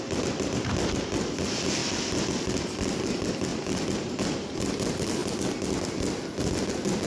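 Fireworks show: a dense, continuous barrage of rapid pops, crackles and bangs, many each second, from aerial bursts and ground fountains.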